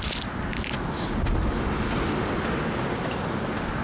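Hands and feet of a person bear crawling, giving a few faint taps and scuffs on the ground, with one thump about a second in, over a steady outdoor rumble.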